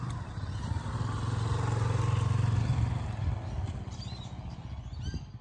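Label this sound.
motorcycle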